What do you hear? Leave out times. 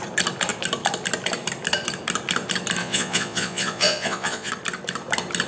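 A fork beating raw eggs in a glass bowl: a rapid, steady run of clicks as the fork strikes the glass, with the wet slap of the eggs.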